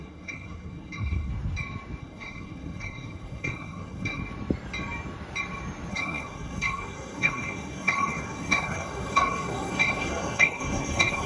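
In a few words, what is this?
crossing bell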